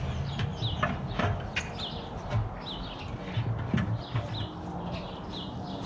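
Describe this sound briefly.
Small birds chirping and calling.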